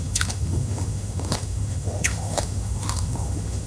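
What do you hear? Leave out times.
Close-up mouth sounds of fried eel in chili sauce being bitten and chewed.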